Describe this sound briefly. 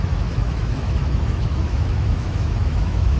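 Riverside ambience.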